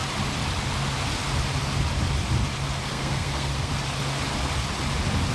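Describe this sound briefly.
Pontoon boat underway: a steady low motor hum under a continuous rush of wind and water.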